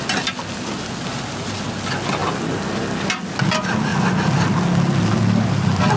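Egg toast sizzling as it fries on a hot steel griddle tray, a steady crackling hiss. A few sharp clicks of utensils against the metal, and a low rumble rising in the second half.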